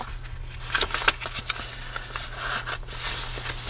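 Paper and cardstock handled by hand: a tag on a journal page flipped down and pages moved, with small crinkles and ticks, then a longer rub of hands sliding over the paper near the end, over a steady low hum.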